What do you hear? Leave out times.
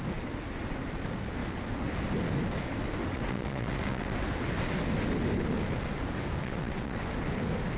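Airflow rushing over the onboard camera microphone of a ParkZone Radian glider in flight.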